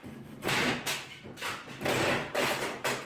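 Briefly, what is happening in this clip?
A long metal pry bar striking and prising at wooden ceiling battens and panelling during ceiling demolition: a run of irregular bangs, knocks and cracks of wood being forced loose, with brief lulls.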